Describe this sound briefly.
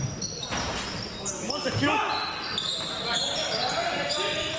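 Live basketball game in a gym: the ball dribbling on the hardwood floor, sneakers squeaking and players calling out, all echoing in the large hall.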